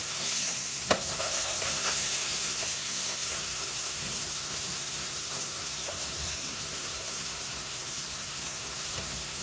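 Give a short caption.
Chopped red onions sizzling in hot oil in a metal pan, with a steel ladle stirring and scraping through them.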